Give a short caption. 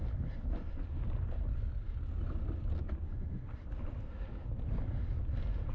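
Mountain bike ridden over rough trail: wind rushes over the microphone in a steady low rumble, with many short rattles and knocks from the bike running over the ground.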